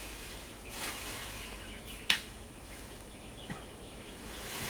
鶴岡村, Rueisuei Township - in the Park
Birdsong, Traffic Sound, in the Park
Zoom H2n MS+ XY
Rueisuei Township, Hualien County, Taiwan, 8 October 2014, ~16:00